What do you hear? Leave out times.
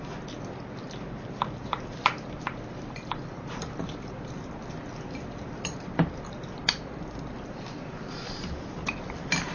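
Spoon and chopsticks clicking lightly against ceramic rice bowls while two people eat, over a steady low hum.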